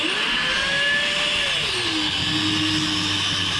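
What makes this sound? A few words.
angle grinder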